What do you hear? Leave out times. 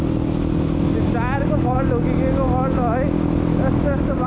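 Dirt bike engine running under way, the revs climbing in rising sweeps through the gears and settling back between them, heard close from the rider's own bike.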